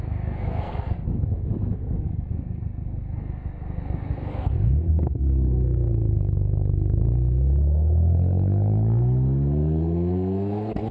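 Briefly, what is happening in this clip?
Renault Megane RS250's turbocharged four-cylinder through a straight-through 3-inch Milltek centre section and small Powerflow rear box, heard from outside the car.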